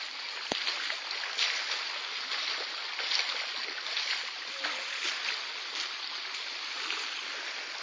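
Muddy rainwater runoff rushing and splashing down a dirt road in a steady wash of noise, with a single sharp click about half a second in.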